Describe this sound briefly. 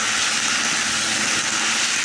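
N-gauge model trains running on TOMIX superelevated track: a steady hiss-like rolling noise of the trains going round the layout.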